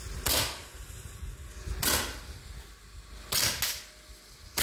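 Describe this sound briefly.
Roman candle being lit and firing.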